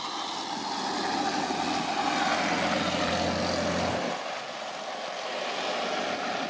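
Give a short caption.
Boeing 787 airliner's jet engines running at taxi power as it turns and lines up on the runway: a steady roar with a whine, changing suddenly in tone a couple of times.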